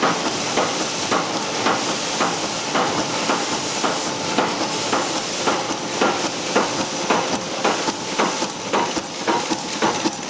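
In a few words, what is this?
power press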